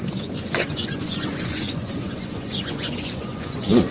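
Small birds chirping faintly with short high calls, and a brief low farm-animal call about four seconds in.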